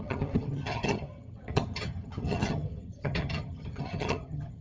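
Metal hand tool being worked at a car's wheel during a tyre change: a series of irregular metallic clicks and ratcheting rattles.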